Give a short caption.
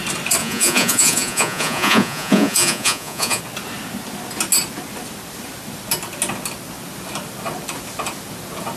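Scattered clicks, taps and knocks of hands working the plastic cowl air-intake grille and its clips loose.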